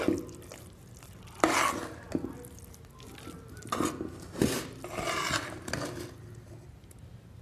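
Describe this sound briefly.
Metal spoon stirring and scraping thick cooked rice in a pressure cooker pot, with irregular scrapes and clinks against the pot's sides.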